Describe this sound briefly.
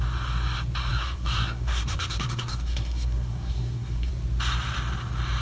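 Felt-tip marker rubbing back and forth on paper in quick repeated scratchy strokes as an area is coloured in.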